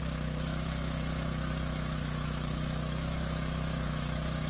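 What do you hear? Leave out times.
Pubert Nano mini tiller's small engine running steadily under load as its tines churn through dry soil.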